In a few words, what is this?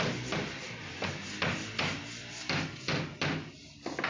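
wood knocking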